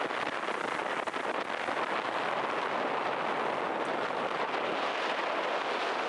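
Loud, steady rush of wind and water on the open deck of a boat, with wind buffeting the microphone.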